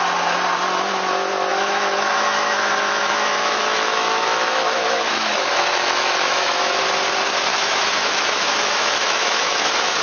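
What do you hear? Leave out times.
Suzuki Swift Sport's four-cylinder engine pulling hard on track, its note climbing in several long rising sweeps broken by gear changes.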